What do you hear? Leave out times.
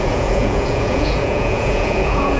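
Cabin noise inside a Singapore MRT Circle Line train running through an underground tunnel: a steady, loud rumble and rush of wheels on rail, with a thin high-pitched whine above it.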